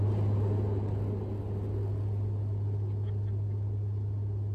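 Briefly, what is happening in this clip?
Cabin sound of a De Havilland Dash 8-400 turboprop on its takeoff roll.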